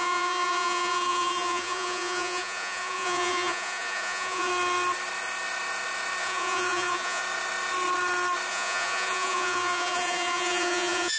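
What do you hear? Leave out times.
Small high-speed rotary tool running with a steady high-pitched whine as its engraving bit cuts traces into copper-clad circuit board.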